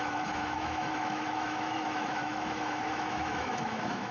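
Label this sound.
espresso machine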